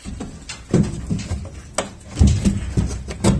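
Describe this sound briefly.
White Belgian Giant rabbit moving about on the wooden floor of its hutch.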